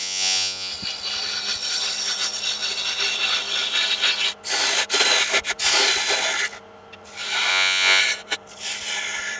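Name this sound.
wood lathe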